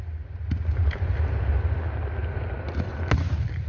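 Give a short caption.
Aerial fireworks shells bursting in a dense, rapid barrage of bangs: the finale of a pyrotechnic display.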